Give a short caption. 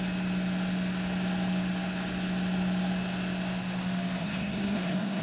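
Milling machine spindle running a 40 mm Seco face mill across an aluminum plate, facing it down to its final thickness. The cut makes a steady, even sound: a constant low tone and a high tone over the hiss of cutting.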